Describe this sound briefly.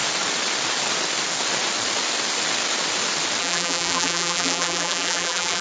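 Small PMMA/gaseous-oxygen hybrid rocket motor firing on a test stand.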